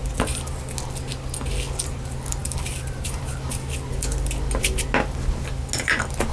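Light handling sounds at a steel mixer-grinder jar: dried red chillies dropped in on grated dry coconut with soft scattered clicks, then a couple of sharper clicks about four and a half and five and a half seconds in as the clear lid is set on the jar. A low steady hum runs underneath.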